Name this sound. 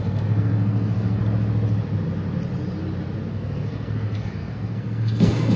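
engine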